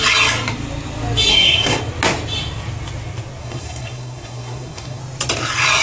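Metal spatula pressing and scraping a paratha across a steel frying pan: several short rasping scrapes, with a sharp metal clink about one and a half seconds in and another near the end, over a steady low hum.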